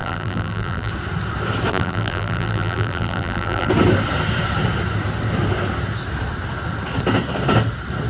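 Haruka airport express train running at speed, heard from inside the carriage: a steady rumble with a high hum held over it. There is a louder swell about halfway through and two short knocks near the end.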